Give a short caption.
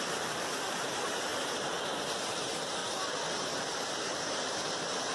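Steady rushing of a swollen, muddy river in flood as it surges over an obstruction in breaking standing waves.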